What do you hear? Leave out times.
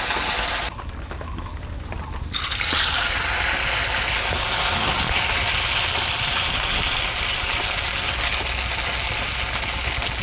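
Hot oil sizzling and bubbling steadily in a kadai as semolina luchi deep-fry.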